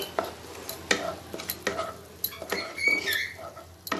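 Wooden spatula stirring and scraping a thick spice paste frying in oil in a non-stick pan, with a light sizzle and irregular knocks of the spatula against the pan.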